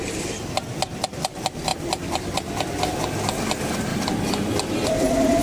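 Knife chopping a red onion on a wooden cutting board: a rapid run of knocks, about six a second, starting about half a second in and tapering off. A steady tone comes in near the end.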